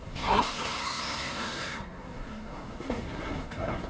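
Water running from a kitchen tap for about a second and a half, then stopping.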